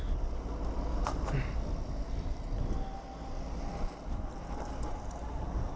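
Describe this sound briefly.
Wind buffeting the camera microphone and tyre rumble on a ride uphill on an electric scooter in power mode at about 25–30 km/h, a steady low rush with no engine note.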